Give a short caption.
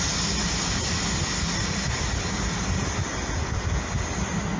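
A sudden, steady high-pitched hiss of compressed air venting from the EG2Tv Ivolga electric train's pneumatic system.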